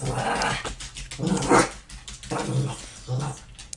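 A dog growling in short, low grumbles, about four in a row.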